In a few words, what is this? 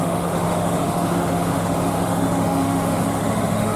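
truck engine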